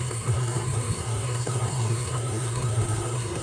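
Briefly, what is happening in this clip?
Electric stand mixer running steadily at constant speed, beating a stiff cookie dough, with a strong low motor hum.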